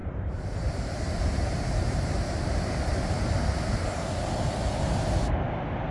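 Waterfall rushing: a steady noise of falling water that grows a little louder, with a low rumble underneath.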